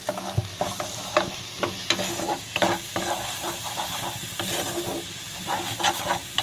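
Wooden spatula scraping and stirring a thick chhena and sugar mixture around a black kadai, several short strokes a second at an uneven pace, over a light sizzle as the mixture cooks down on low heat and dries out.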